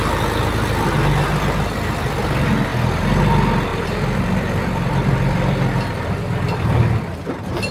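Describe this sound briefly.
Komatsu crawler bulldozer's diesel engine running under changing load.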